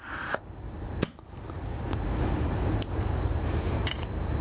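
Red rubber air hose being handled and lifted while it is checked for kinks: a few sharp clicks and knocks, then a low, steady rumbling scrape.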